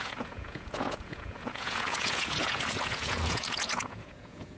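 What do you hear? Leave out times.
A car tyre rolling onto a block of red jelly and squashing it with a wet, crackly squelch.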